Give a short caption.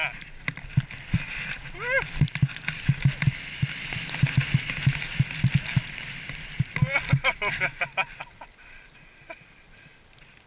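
Skis running through deep powder snow, heard through a helmet-mounted camera: a steady rush of snow and wind with frequent thumps and knocks as the skis turn and hit bumps.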